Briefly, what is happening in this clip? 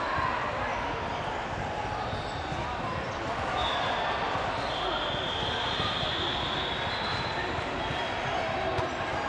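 Volleyballs being hit and bouncing on a hardwood gym floor, with many overlapping voices of players and spectators.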